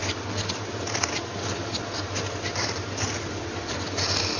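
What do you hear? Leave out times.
Fountain pen nib scratching across paper, writing Korean characters in short strokes with brief pauses between them; faint and close.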